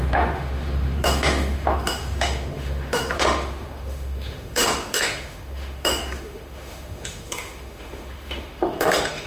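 Metal spoon clinking and scraping against a small ceramic bowl while salad is scooped up: about a dozen irregular, sharp clinks.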